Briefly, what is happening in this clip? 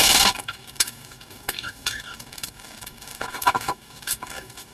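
Workshop handling noise as a glued MDF rail is worked into a cabinet carcass and a long bar clamp is set across it. Scattered light knocks and clicks.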